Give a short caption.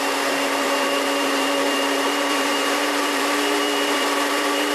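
Countertop blender running steadily, blending a yogurt mixture: a constant motor whine with a hiss, holding the same pitch and level throughout.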